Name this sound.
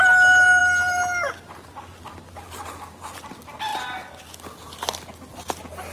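rooster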